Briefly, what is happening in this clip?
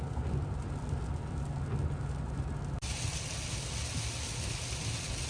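Steady low rumble of road and tyre noise inside a car driving on a wet highway.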